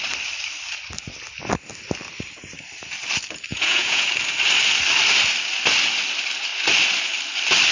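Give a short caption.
Footsteps through grass with small sharp clicks.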